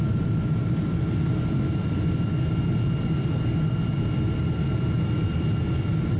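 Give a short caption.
Steady cabin noise of a Boeing 777-200ER in flight on approach, heard from inside the cabin: a deep, even rush of jet engines and airflow, with a constant thin whine above it.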